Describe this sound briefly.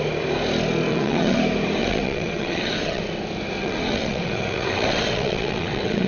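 A string of big motor scooters passing one after another, each engine swelling and fading as it goes by, the pitch of several dropping steeply as they pass.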